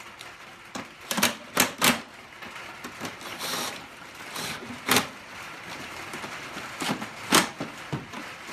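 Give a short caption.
Knocks and clicks of a concrete bench-leg mold being handled and bolted together: its halves, bolts and a cordless impact driver set down and tapped against the bench.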